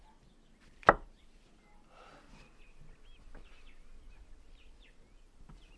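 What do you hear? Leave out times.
Knife slicing mushrooms on a wooden cutting board: a series of irregular sharp chops as the blade strikes the board. Faint bird chirps in the background.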